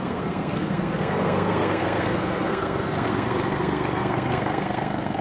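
Auto-rickshaw's small engine running steadily with an even hum.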